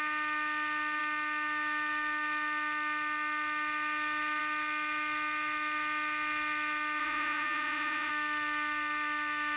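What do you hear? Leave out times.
Comet RC flying wing's motor and propeller, heard from the onboard camera: a steady high whine at full throttle.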